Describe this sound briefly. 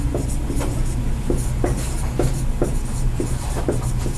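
Marker writing on a whiteboard: a string of short strokes and squeaks as words are written.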